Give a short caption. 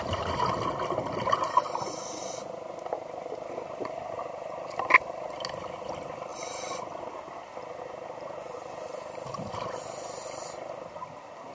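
Underwater sound of scuba regulator breathing.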